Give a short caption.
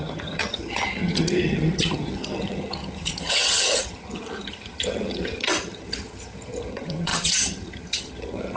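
Wet, close-up eating sounds of fufu and light soup eaten by hand.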